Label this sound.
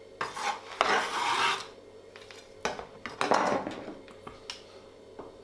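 knife scraping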